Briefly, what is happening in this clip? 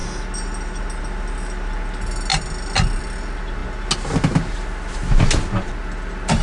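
Metal cooking gear clinking and clattering: tongs knocking against a small grill pan and steel plates, with scattered sharp clicks over a steady low hum.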